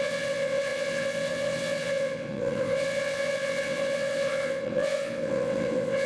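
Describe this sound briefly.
Detroit & Lima Northern #7, a 4-4-0 steam locomotive, rolling along with a steady low rumble of the train on the track.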